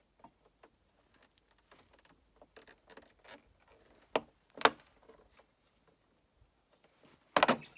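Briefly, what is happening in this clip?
Irregular sharp plastic clicks and knocks as a new plastic lower grille is pressed and snapped into a Mini Cooper S front bumper.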